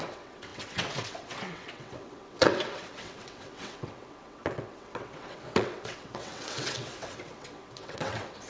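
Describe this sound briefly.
A knife slicing and scraping through packing tape on a cardboard box, with cardboard rustling and a few sharp knocks against the box.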